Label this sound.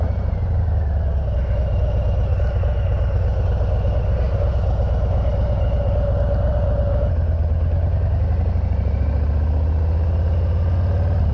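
motorcycle engine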